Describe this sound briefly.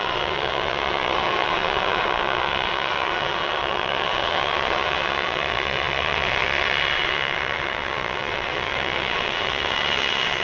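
Airbus A330-300 airliner's twin jet engines running at taxi power as it taxis close by.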